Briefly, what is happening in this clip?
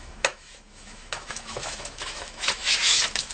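Cosmetics packaging and a bag being handled: a few sharp clicks and knocks.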